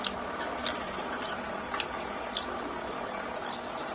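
Close-up chewing of a mouthful of rice and boneless danggit, with wet mouth smacks and about five sharp clicks spread through, over a steady background hiss.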